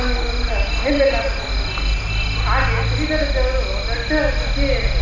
Dharwad, Garag Road, Shridharanand Asram
India, Karnataka, Ashram, insects, night, Namasté, Namaskar
18 February 2011, 19:48